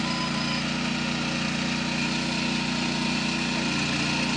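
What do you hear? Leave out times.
Large multi-rotor agricultural drone running with a steady, even hum from its rotors.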